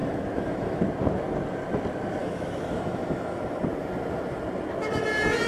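Steady wind and road noise from a moving motorcycle. About four and a half seconds in, a double-decker bus's telolet horn starts up with several horn tones sounding together.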